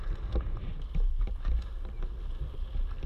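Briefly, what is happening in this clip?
A mountain bike ridden fast down a rough dirt and forest trail, heard from the rider's action camera. A steady rumble of wind on the microphone runs under frequent knocks and rattles as the bike goes over bumps.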